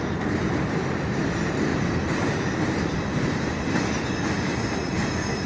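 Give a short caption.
New York City subway 5 train of R142 cars pulling into an elevated station, a steady dense rumble of wheels on the steel structure.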